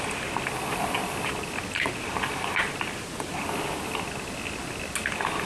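Teeth grinding in sleep (bruxism): scattered short gritty clicks and scrapes of teeth rubbing together, the sharpest about one and a half and two and a half seconds in and a small cluster near the end.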